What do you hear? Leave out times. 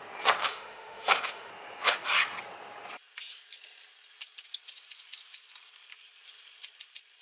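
Chef's knife cutting fresh artichokes on a cutting board.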